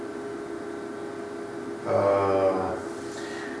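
A steady electrical hum from the recording, with a man's voice holding one drawn-out hesitation sound for under a second about two seconds in.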